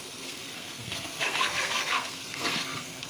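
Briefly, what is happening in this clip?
Onions, masala paste and freshly added tomatoes sizzling in a pressure cooker pot while being stirred with a spoon.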